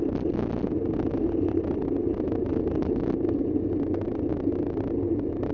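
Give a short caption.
Steady rumble of a vehicle driving along a road.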